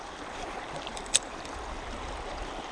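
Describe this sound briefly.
Small rocky creek's water running and trickling over stones, a steady rushing.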